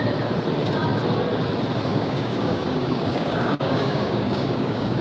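Steady murmur of a crowd of pilgrims talking and moving around, with no single voice standing out. There is a brief dropout about three and a half seconds in.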